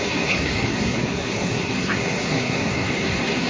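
Muscovy ducklings peeping: a few short, falling high peeps about half a second in and again around two seconds, with fainter ones near the end, over a steady low background noise.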